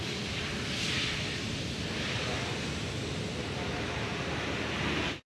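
Wind rushing over a phone's microphone, rising and falling in gusts with a swell about half a second in, cutting out abruptly for an instant near the end.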